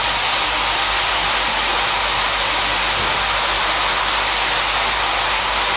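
Gram-flour batter dripping through a perforated boondi ladle into hot oil, giving a steady sizzle of deep frying.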